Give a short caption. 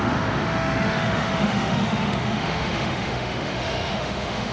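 Boeing 777F freighter's two GE90 turbofans at departure thrust. The jet noise carries a steady whine and fades slowly as the aircraft moves away.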